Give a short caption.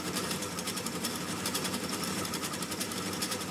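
Sieg X2.7L mini milling machine cutting a dovetail into a metal block with a dovetail cutter: a steady machining noise with a fast, even rhythm.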